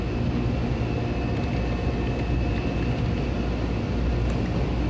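Steady mechanical hum with a faint, thin high-pitched whine held over it.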